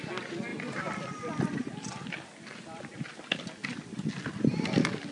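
Indistinct background talk from people nearby, with light taps and clatter of young goats' hooves on wooden tree stumps as the kids climb and jump.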